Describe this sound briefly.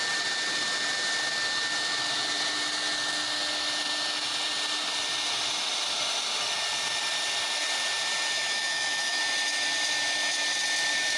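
CNC router spindle carving a relief into a wood board, running with a steady high whine and the rush of the cutter.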